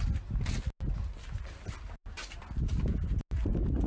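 Footsteps on dirt with the rub and knock of clothing and padded gear against a handheld phone's microphone as a person walks, cut by three brief silent dropouts.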